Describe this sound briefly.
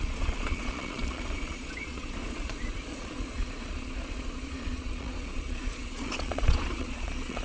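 Mountain bike rolling along a dirt singletrack trail: tyre noise and a steady wind rumble on the camera microphone.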